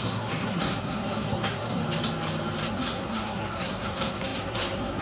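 Light, irregular clicks and taps from a small steel container being handled over a cooking pot while seasoning is added, over a steady low hum.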